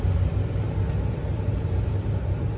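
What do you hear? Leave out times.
Cabin ride noise inside a moving Scania K320UB hybrid bus: a steady low rumble from the drivetrain and road.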